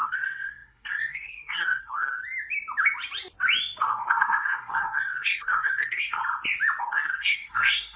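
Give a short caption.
White-rumped shama singing: a long, varied run of quickly changing whistled phrases and chattering notes, broken by short pauses.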